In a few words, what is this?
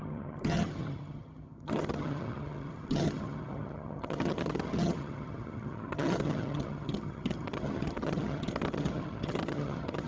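firework cake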